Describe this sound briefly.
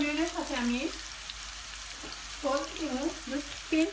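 Sliced onions sizzling in hot oil in a nonstick frying pan.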